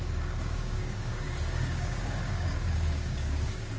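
Land Rover Series off-road jeep engines running at low revs as they crawl along a rutted, muddy track: a low, uneven rumble that swells about three seconds in.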